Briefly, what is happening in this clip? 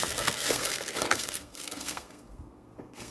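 Clear plastic bag crinkling as a laptop charger wrapped in it is handled and pushed into a cardboard accessory box.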